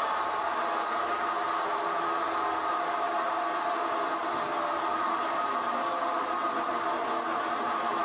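Horizontal band sawmill running steadily, its band blade cutting through a log, with a constant machine hum and whine over a hiss.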